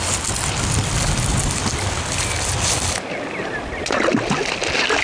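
River water rippling and lapping, over a low rumble. The sound drops quieter partway through, and a brief sharp sound with a falling tone comes near the end.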